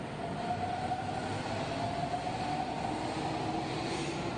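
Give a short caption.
Sendai Subway Namboku Line 1000-series train pulling out of an underground platform. A steady hum with a few clicks while it stands.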